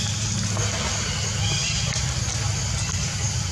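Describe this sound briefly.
Outdoor background: a steady low rumble with faint distant high calls and a few light clicks.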